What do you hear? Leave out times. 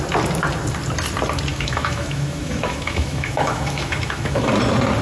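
Akara bean fritters deep-frying in a pan of hot oil, the oil sizzling and crackling steadily.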